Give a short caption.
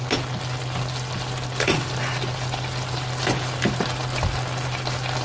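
A fork pricking green cheongyang chili peppers on a plate.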